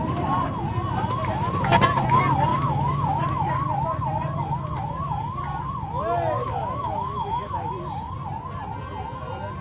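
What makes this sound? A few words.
siren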